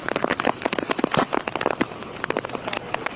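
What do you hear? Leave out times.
Heavy rain.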